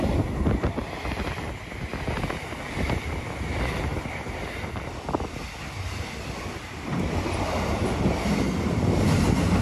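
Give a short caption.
Container freight train passing close by: the loaded wagons rumble and clatter over the rail joints.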